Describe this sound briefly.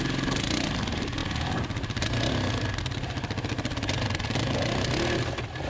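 Yamaha Raptor 700 sport ATV's single-cylinder four-stroke engine running under throttle along a dirt trail, revving up and down as it rides.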